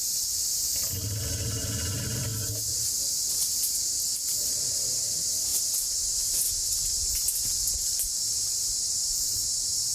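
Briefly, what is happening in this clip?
Steady high buzzing of forest insects.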